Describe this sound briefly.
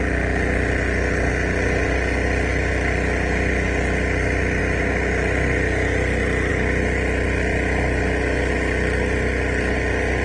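Predator 212cc single-cylinder four-stroke engine running a long-tail mud motor on a boat under way.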